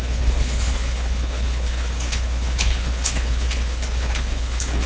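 Sparse, irregular clicks of a computer keyboard and mouse, starting about two seconds in, over a steady low electrical hum.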